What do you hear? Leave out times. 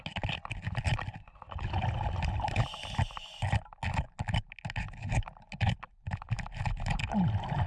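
Scuba regulator breathing heard underwater.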